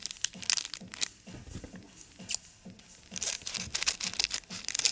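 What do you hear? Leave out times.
Foil wrapper of a baseball card pack crinkling and tearing as it is opened and crumpled, a dense run of irregular crackles.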